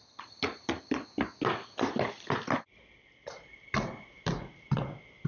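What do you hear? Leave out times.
Running footsteps slapping on asphalt, coming closer.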